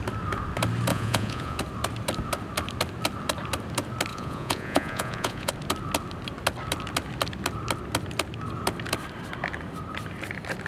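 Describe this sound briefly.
A knife blade chopping rapidly into a raw jackfruit held in the hand, mincing the flesh into fine shreds.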